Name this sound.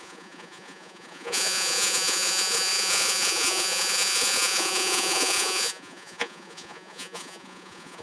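drill press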